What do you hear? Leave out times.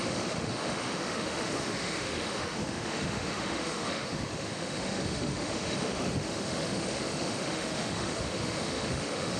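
Boeing 747-400D's General Electric CF6-80C2 turbofans running steadily during pushback, giving a continuous rush of jet noise with a thin high whine on top.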